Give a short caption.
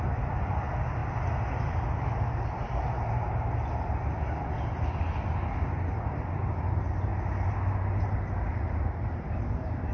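Steady outdoor background noise: a continuous low rumble with an even hiss over it, no distinct events.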